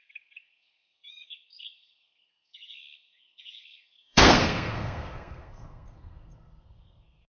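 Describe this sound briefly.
Small birds chirping in short calls.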